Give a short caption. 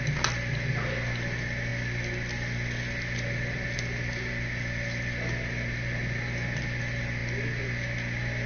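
Soft eating sounds of a person chewing bread and sipping coffee from a small cup, over a steady low hum and a higher steady whine, with a few light clicks and knocks scattered through.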